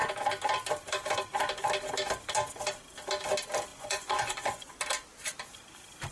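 Ratchet clicking rapidly and unevenly as a carburettor mounting screw is backed out of a 1970 Briggs & Stratton 2 hp engine. The clicks die away about five seconds in.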